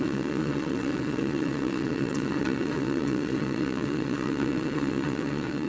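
A steady mechanical whirring hum with a low, even tone.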